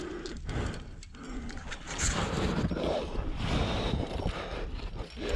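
A climber breathing hard and grunting with effort on the climb, with scattered clicks and scrapes.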